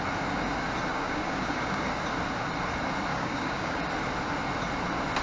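Cabin noise of a 2018 Nova Bus LFS diesel transit bus under way: steady engine and road noise from inside the bus, with a single sharp click near the end.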